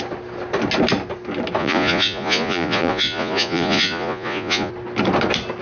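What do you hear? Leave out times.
Ratcheting plastic pipe cutter clicking as its handle is squeezed over and over.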